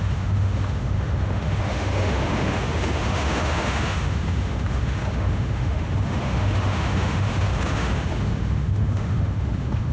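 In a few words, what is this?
waves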